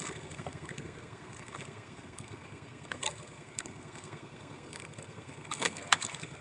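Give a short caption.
Boat engine running steadily.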